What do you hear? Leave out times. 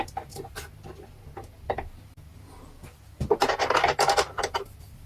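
Handling sounds of wood and metal: scraping and knocking as a shop-made wooden sanding table is set onto a drill press, and scattered sharp clicks as the table is adjusted and a sanding drum is fitted into the chuck.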